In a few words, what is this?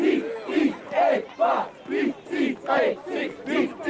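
chanting crowd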